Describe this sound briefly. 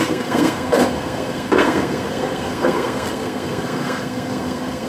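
Hard plastic carrying cover of a portable sewing machine being handled, lifted off and set aside.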